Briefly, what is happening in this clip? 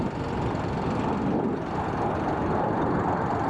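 Two twin-engine F-15 Eagle fighter jets flying over in formation: a steady jet-engine rumble that grows gradually louder as they approach.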